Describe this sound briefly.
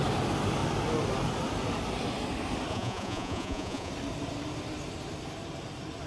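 Helium gas rushing out of an MRI scanner's quench vent pipe during a controlled quench of its superconducting magnet, as the liquid helium boils off: a loud, even hiss that slowly dies down.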